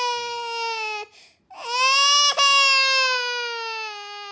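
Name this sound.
child crying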